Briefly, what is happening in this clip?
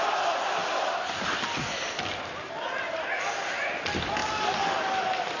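Arena sound of a live ice hockey game: a steady din of crowd voices, broken by sharp clacks of sticks and puck and a couple of heavier thuds against the boards.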